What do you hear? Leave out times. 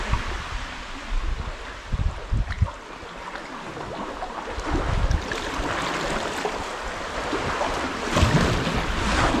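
Sea water lapping and splashing around a sea kayak and the rock walls as it is paddled.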